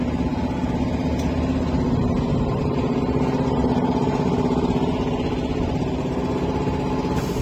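An engine idling steadily at an even pitch.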